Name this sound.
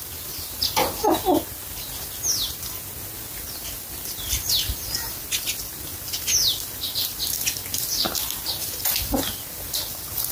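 chicken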